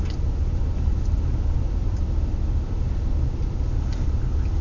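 Car engine idling, heard from inside the cabin as a steady low rumble, with a couple of faint clicks over it.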